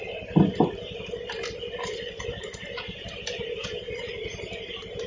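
Scattered light clicks and taps of kitchen utensils and packing at a street food stall, with one louder knock about half a second in, over a steady low hum.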